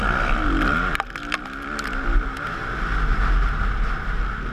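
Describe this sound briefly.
Motocross bike engine heard on board at race pace, the revs rising and falling over and over as the rider accelerates, shifts and backs off through corners, with wind buffeting the camera microphone.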